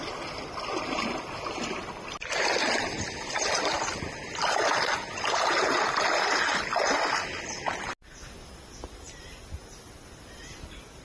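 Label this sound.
water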